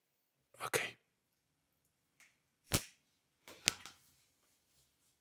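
Bathroom handling sounds while getting ready to brush teeth: a short clatter about half a second in, then two sharp clicks near two and a half and three and a half seconds in. After them comes faint scrubbing of a toothbrush on teeth.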